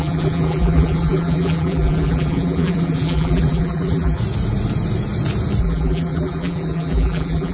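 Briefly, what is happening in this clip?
Prawns, scallops in the shell and shrimp skewers sizzling on a hot steel teppanyaki flat-top griddle, over a steady low rumble.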